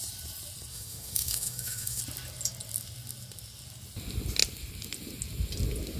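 Hot oil sizzling and crackling in a shallow metal pan as small pieces of food are laid into it one at a time, with a sharp tick about four and a half seconds in.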